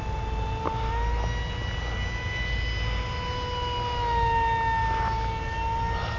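Brushless electric motor and propeller of a mini Swift RC flying wing, heard from the ground as a steady high whine overhead. The pitch rises slightly about half a second in and drops a little about four seconds in.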